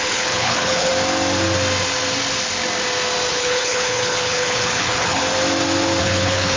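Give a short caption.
Electric drill running at a steady speed with a 60-grit sanding pad pressed into a manzanita bowl turning on a lathe: a constant motor whine over the even hiss of abrasive on wood.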